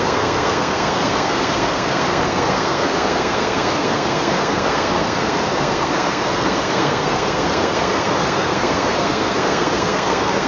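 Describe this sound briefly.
Steady rushing of a stream: an even, unbroken water noise.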